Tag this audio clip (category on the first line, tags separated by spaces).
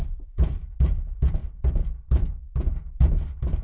Sound effects > Other
door hitting NSFW pounding Wall